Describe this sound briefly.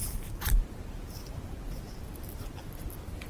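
Close-up sounds of gloved hands opening an Apple Watch box.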